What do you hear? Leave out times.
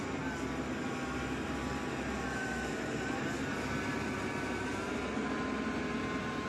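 Motor grader's diesel engine running steadily as it drives over the dirt roadbed.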